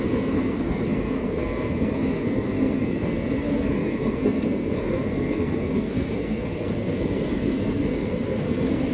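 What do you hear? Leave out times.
Indian Railways passenger coaches rolling past at speed: a steady, loud rumble of wheels on rails with a clickety-clack over the rail joints, and a faint steady whine from the wheels now and then.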